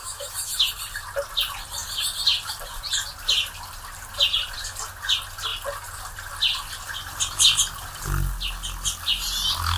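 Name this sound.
hummingbird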